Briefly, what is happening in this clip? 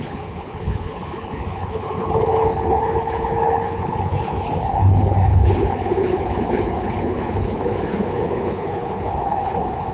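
San Diego Trolley light-rail car running, heard from inside through a phone's poor microphone.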